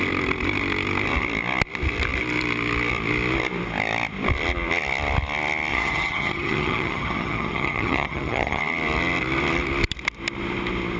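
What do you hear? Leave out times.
Honda TRX450R quad's single-cylinder four-stroke engine revving hard and easing off again and again while racing on dirt, its pitch rising and falling, with sharp knocks now and then from the chassis over bumps.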